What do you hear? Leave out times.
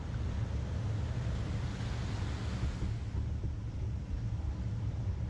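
Wind buffeting the GoPro's microphone in a steady low rumble.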